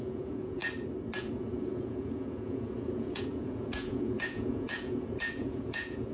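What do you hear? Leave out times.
Hand hammer striking a leaf-spring knife blade on a steel anvil.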